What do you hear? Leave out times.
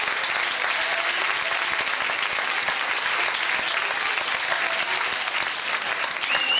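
Theatre audience applauding steadily, a dense wash of many hands clapping.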